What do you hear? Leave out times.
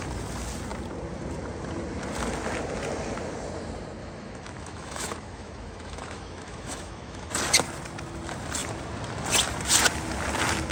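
A plastic shipping cover being pulled and bunched off a new snowmobile, crinkling and rustling in short sharp bursts.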